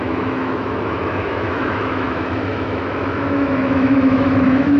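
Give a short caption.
Jet engines of an Airbus A220-300 on its takeoff run, its Pratt & Whitney PW1500G geared turbofans giving a steady rushing drone over a low hum.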